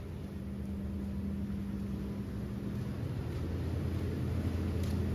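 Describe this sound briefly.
Steady low drone of running factory machinery around a wood-fired steam boiler.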